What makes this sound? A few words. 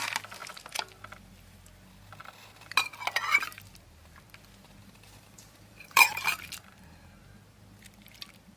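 ladle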